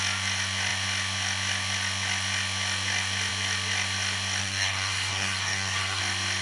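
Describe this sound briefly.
Small electric rotary vane vacuum pump running steadily with a strong hum and a hiss while it holds vacuum on a vacuum drying oven.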